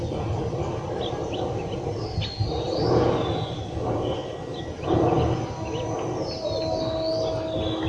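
Birds chirping and twittering faintly over low outdoor background noise. A steady hum joins about halfway through.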